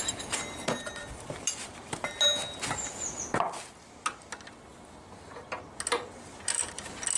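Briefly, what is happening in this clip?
Socket ratchet wrench running down an 11/16 nut on a shock absorber mounting bolt, the nut nearly tight.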